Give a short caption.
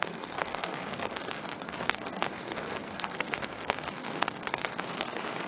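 Steady rain falling on hard surfaces.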